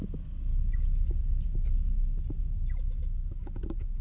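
City street ambience: a steady low rumble with scattered short clicks and a few brief high chirps.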